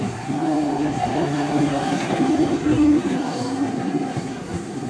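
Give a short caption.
Electric multiple-unit commuter train passing, its coaches and wheels rumbling and clattering over the track.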